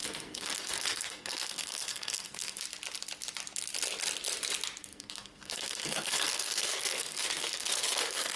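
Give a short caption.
Plastic packaging crinkling and tearing as a small parcel is unwrapped by hand: a padded plastic pouch, foam wrap and a clear plastic bag.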